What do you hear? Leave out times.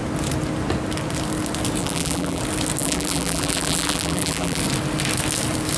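Plastic cling wrap crinkling as it is peeled back off a tray of risen donut dough balls.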